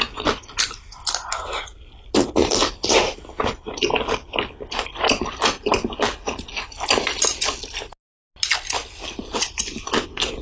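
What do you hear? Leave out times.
Close-miked chewing of spicy pollack roe soup: a quick, irregular run of wet clicks, smacks and crunches from the mouth.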